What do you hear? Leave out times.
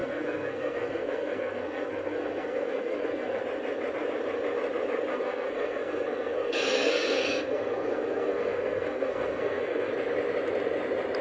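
G-scale garden railway trains running on outdoor track, a steady mechanical running noise of model wheels and motors.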